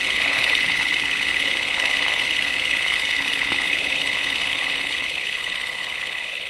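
Film projector running, a steady mechanical whir and rattle that fades out toward the end.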